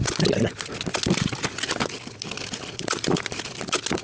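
Cardboard pieces and blue painter's tape being handled, stacked and pressed down onto a tiled floor: an irregular run of short crinkles, clicks and rustles.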